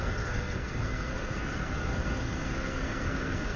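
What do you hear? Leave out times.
Yamaha R15 single-cylinder sport bike running at highway speed, about 90 to 106 km/h, its engine note heard under steady wind rush on the mount-mounted microphone.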